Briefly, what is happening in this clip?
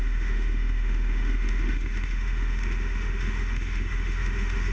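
1975 Harley-Davidson Ironhead XL1000's air-cooled V-twin running steadily while riding at town speed, mixed with wind rush.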